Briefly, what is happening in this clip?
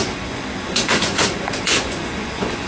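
Computer keyboard being typed on: short bursts of clicking keystrokes with pauses between them.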